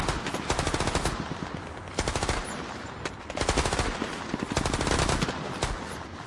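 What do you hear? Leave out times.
Sustained automatic gunfire: long bursts of rapid rifle shots, several weapons overlapping.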